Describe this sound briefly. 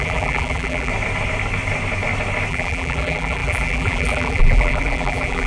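Steady hum and hiss of an aquarium pump, heard by a camera submerged in the tank.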